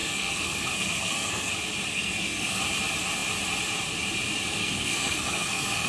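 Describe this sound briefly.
Large sawmill band saw running steadily with a constant high whine as a log is fed through the blade and sawn lengthwise.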